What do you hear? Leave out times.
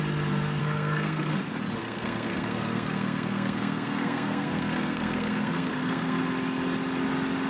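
BMW 325ti Compact's straight-six engine pulling steadily, heard from inside the cabin.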